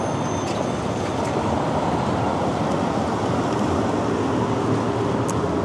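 Steady city street traffic noise heard from a moving bicycle, with passing cars and a constant rush of air.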